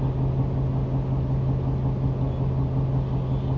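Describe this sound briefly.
Fishing boat's engine running steadily at low speed, a constant low drone.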